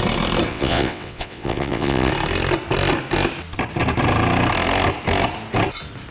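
Cordless drill running in repeated bursts with brief stops between them, driving bolts through a steel basketball rim bracket into the backboard.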